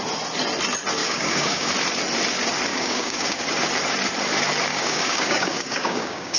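PE pipe hole-punching machine at work: a steady hissing noise for about seven seconds, with a few sharp clicks. It falls away near the end.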